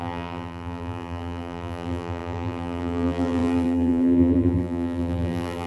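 Snowmobile engine running, its note rising and getting louder about three seconds in as it speeds up, then easing back a second or two later.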